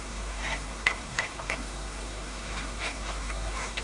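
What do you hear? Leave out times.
Light, irregular ticks and small scrapes of a cotton swab's wooden stick against the metal head rail and carriage of an opened Commodore 1541-II floppy drive as grease is dabbed on, with a faint low hum underneath.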